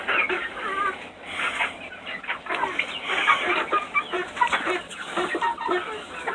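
A flock of chickens clucking and cheeping while they feed, many short calls overlapping.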